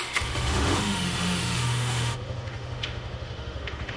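Motorcycle engine starting: it catches with a sudden burst, revs up in the first second, then settles into a steady idle. A hiss over it cuts off abruptly about two seconds in.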